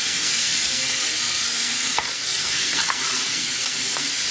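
Diced vegetables sizzling as they stir-fry in a frying pan, stirred with a wooden spatula, with a few light knocks of the spatula against the pan.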